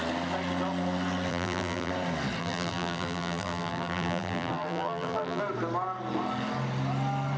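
Banger racing car engine revved hard and held at high revs while the car spins its wheels in a cloud of tyre smoke; the revs drop about two and a half seconds in, then climb and hold again.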